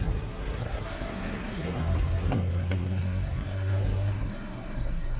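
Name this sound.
vehicle engine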